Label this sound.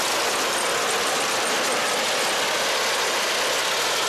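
tractor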